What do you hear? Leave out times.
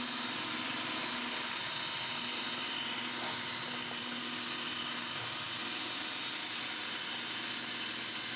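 Power drill run at full speed without letting off, spinning the shaft of an X13 variable-speed blower motor used as a generator under a lamp load: a steady, even drill whine with the hum of the spun motor.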